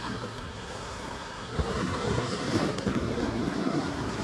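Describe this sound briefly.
Sea waves washing against rocks, swelling and easing, with wind buffeting the microphone.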